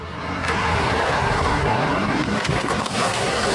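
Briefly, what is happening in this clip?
Skateboard wheels rolling on rough concrete in a ditch, the rolling noise swelling and fading in waves as the rider carves the walls, with a few sharp clacks of the board hitting the concrete.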